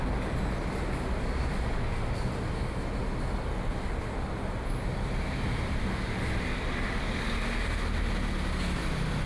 DeHui Park, Taipei City - Sitting in the park
Sitting in the park, The distant sound of airport, Traffic Sound, Aircraft flying through, Binaural recordings, Zoom H4n+ Soundman OKM II
Taipei City, Taiwan